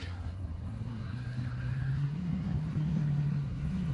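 Scale RC rock crawler's electric motor and gear drivetrain whirring under load as the truck climbs a steep rock step. The whir grows louder and rises slightly in pitch about two seconds in.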